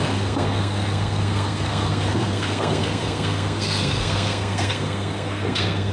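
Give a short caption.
FXP-99 grapefruit peeling machine running: a steady motor hum under repeated clicks and knocks as its knife arms cycle against the spinning fruit.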